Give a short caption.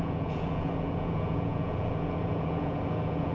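Tractor diesel engine running steadily while driving, heard from inside the cab, its note shifting a little a few times as engine speed changes.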